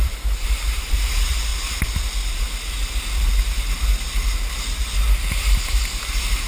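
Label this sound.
wind noise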